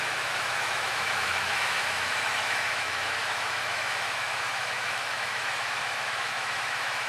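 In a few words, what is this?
motorcycle engine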